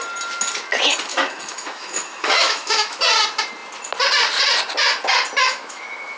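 A dog giving short, whiny barks in three quick clusters, with a single sharp click in the middle.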